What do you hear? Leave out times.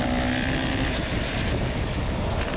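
Yamaha dirt bike engine running as the bike is ridden, heard loud from on the bike, its pitch rising and falling with the throttle.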